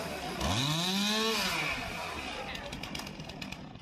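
Chainsaw engine revved once, its pitch rising steeply and falling back about a second later, then dropping away toward idle.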